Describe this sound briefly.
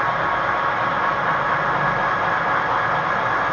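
HO scale model freight train, led by Southern Pacific diesel cab units, running on the layout track: a steady hum and rattle of motors and wheels that grows slightly louder as the train comes closer.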